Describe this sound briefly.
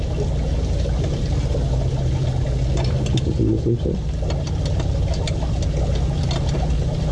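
Steady low mechanical hum of a motor running in the background, with a few faint clicks from screws being worked loose on the car's underside.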